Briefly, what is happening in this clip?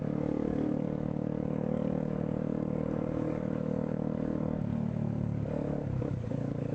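Motorcycle engine running under way, heard from the rider's seat, its pitch shifting with throttle and gear changes.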